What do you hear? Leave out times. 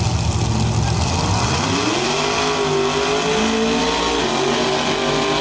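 Drag-racing donk car's engine rumbling low.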